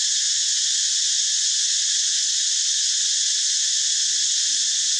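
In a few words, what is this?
insects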